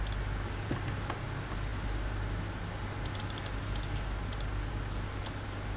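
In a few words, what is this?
keyboard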